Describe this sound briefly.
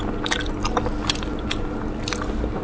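Close-miked eating: chewing, biting and wet mouth sounds as spicy snails in chili oil are picked apart by hand and eaten, with many sharp clicks all through. A steady low hum sits underneath.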